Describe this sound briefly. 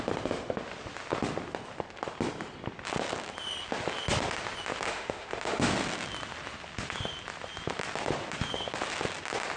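Many fireworks going off near and far: an irregular string of bangs and pops of varying loudness, several sharp and loud, with crackling in between.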